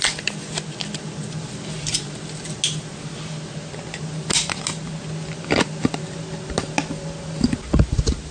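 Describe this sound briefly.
A plastic eyeshadow palette being handled, with sharp scattered clicks and taps.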